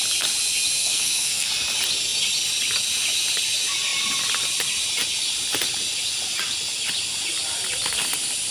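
A hand tool scraping and chopping into garden soil, giving scattered sharp clicks and scrapes over a steady rural background hiss.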